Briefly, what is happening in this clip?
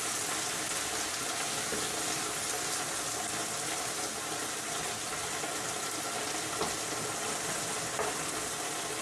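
Chopped tomatoes and vegetables sizzling steadily in a frying pan, with a few sharp taps and scrapes of a wooden spatula as they are stirred.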